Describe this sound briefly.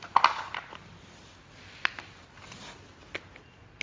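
Hard plastic chair side-cover parts and a metal hex key being handled and fitted: scattered light clicks and knocks.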